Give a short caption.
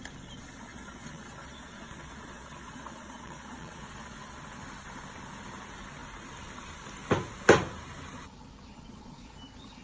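Murukku dough deep-frying in hot oil in a kadai: a steady bubbling sizzle.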